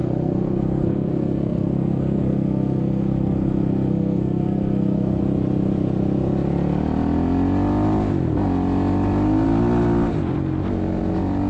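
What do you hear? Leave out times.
Suzuki LTR 450 quad's single-cylinder four-stroke engine running under way at a steady pitch.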